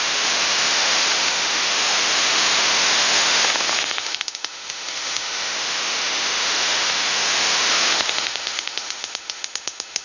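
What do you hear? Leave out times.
Bat echolocation calls heard through a bat detector.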